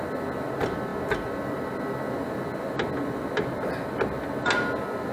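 Rusted rear brake drum on a 1974 Chevy Camaro being rocked and pulled off the axle by hand: scattered metal clunks and scrapes, the loudest about four and a half seconds in, over a steady background hum.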